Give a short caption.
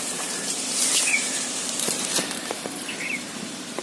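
Small birds chirping in short scattered bursts over a faint outdoor background.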